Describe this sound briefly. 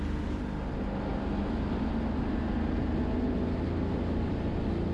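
Motor engine running steadily, its pitch stepping up and down a few times as the throttle changes.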